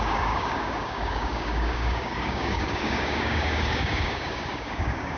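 Wind buffeting the microphone in gusts, over a rushing hiss that fades about four seconds in.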